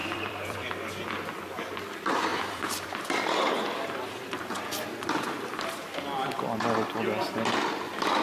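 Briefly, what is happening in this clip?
Indistinct voices of several people talking.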